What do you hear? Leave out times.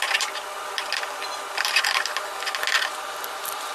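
Cast Helix puzzle being worked by hand: a steel ring clinking and scraping against the cast-metal puzzle body, in scattered sharp clicks.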